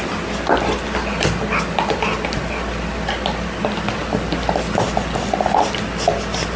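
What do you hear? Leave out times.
A pit bull gnawing a hard plastic dog bone chew toy: irregular clicks and scrapes of teeth on the plastic, in uneven spurts, with a steady low hum underneath.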